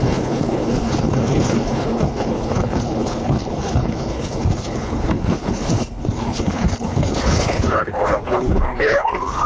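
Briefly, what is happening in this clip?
Steady wind noise and rubbing crackle on a trooper's body microphone.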